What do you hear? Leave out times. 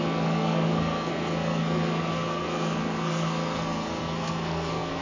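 PDQ Tandem automatic car wash blasting the car with high-pressure water during the wheel-cleaning pass, heard from inside the cabin as a steady spray hiss over a constant pump hum.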